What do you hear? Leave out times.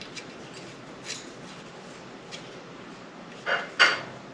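Budgies in their cage making faint, scattered clicks and taps.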